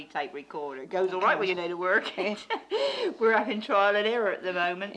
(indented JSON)
{
  "title": "Netley, Hampshire, UK - 'Our First tape' 1965",
  "date": "2012-11-27 20:13:00",
  "description": "This is transcription of reel to reel footage of my grand parents and great grand parents recorded in 1965, but transcribed late last year",
  "latitude": "50.87",
  "longitude": "-1.35",
  "altitude": "10",
  "timezone": "Europe/London"
}